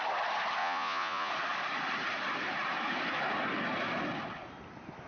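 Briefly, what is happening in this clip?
Navy F/A-18 jet making a low pass.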